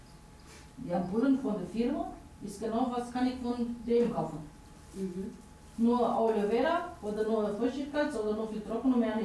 berlin, jahnstraße: fusspflegepraxis - the city, the country & me: pedicure salon
pedicurist talking with her client
the city, the country & me: march 31, 2011
Berlin, Germany, 31 March 2011, 09:49